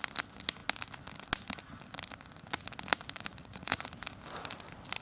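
Wood campfire crackling: irregular sharp pops and snaps, several a second.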